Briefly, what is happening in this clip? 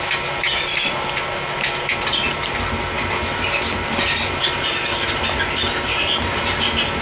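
Silicone candy mould being flexed and peeled to release set chocolate shapes.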